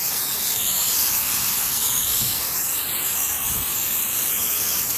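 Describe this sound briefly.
Water spraying from a garden hose nozzle against a wooden fence, a steady hiss.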